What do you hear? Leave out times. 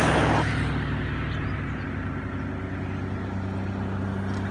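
Road vehicle passing close by.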